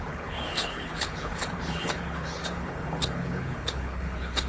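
Metal peeler scraping the skin off a stink bean pod in short, quick strokes, about one every half second, over a low steady hum.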